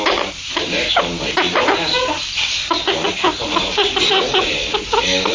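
A broody female Amazon parrot giving a rapid, irregular string of soft hen-like clucks and grunts while being stroked, with a short pause midway. This is the brooding call of a hen in breeding mode.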